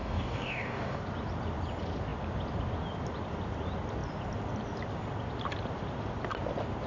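A thin jet of filtered water spraying from a pressurized Lifesaver Liberty filter bottle into a mouth, over a steady rush of running water. Two sharp clicks come near the end.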